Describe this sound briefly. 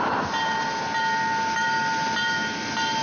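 White Pass steam locomotive running: a steam hiss.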